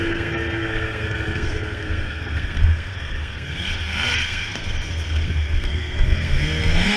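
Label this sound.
snowmobile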